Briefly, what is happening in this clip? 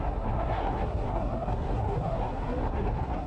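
Loud, steady wind rush buffeting the microphone of a camera on a motorcycle moving at road speed, with the bike's running sound under it.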